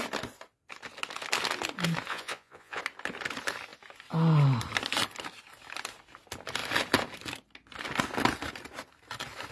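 Gift-wrapping paper being crinkled and torn by hand as a taped present is unwrapped: a continuous run of irregular rustles and short rips.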